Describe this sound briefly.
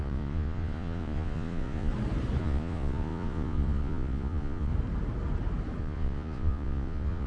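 Busy city street ambience: steady traffic noise from passing cars on a large road.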